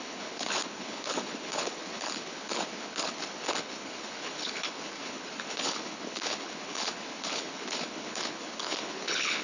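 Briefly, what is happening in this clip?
Wire-feed (MIG) welder tack-welding a square hollow-section steel frame.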